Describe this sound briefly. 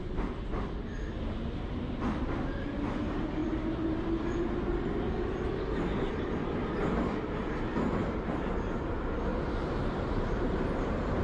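Metro train running on the track, heard from inside the car.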